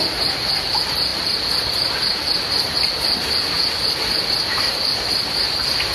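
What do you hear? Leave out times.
Crickets chirping in a continuous high, pulsing trill over a steady background hiss with a few faint scattered ticks.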